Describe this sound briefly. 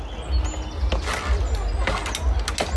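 Scattered metallic clicks and clacks of the safety hooks of a tree-top ropes course being handled and clipped on the steel lifeline cable. Short bird chirps and a constant low rumble can be heard under them.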